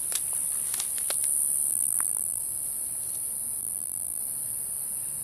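Steady, high-pitched chorus of night insects, with a few brief crackles of dry weed stalks being pushed through in the first couple of seconds.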